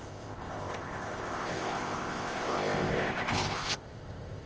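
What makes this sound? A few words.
water splash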